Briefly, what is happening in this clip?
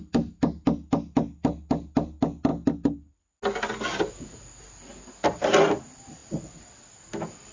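Hammer driving roofing nails through corrugated roofing sheets into a wooden frame.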